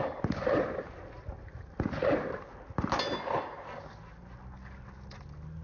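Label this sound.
handgun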